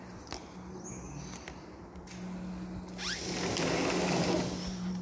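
An electric motor whirring up with a rising whine about three seconds in, running loudest for a second or so and then dying away, over a low steady hum.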